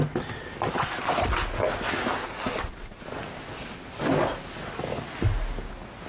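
Handling sounds: a cardboard box of mounted rubber stamps being moved off and back onto a cutting mat, with a string of light knocks and scrapes, the loudest knock about four seconds in.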